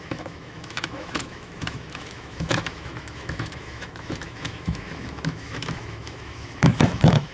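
Scattered small scratches and clicks of a water monitor lizard's claws moving over soil substrate and the enclosure's plastic wall, then a short burst of loud knocks and rustling about six and a half seconds in.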